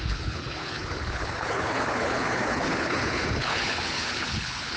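Wind rumbling on the microphone over small lake waves lapping against a dock and the hull of a moored sailboat, with a louder rushing swell between about one and three and a half seconds in.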